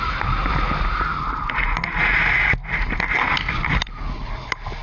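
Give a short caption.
Wind rushing over a pole-mounted action camera's microphone as a kiteboard planes across choppy water, with a whistle-like tone that wavers and dips.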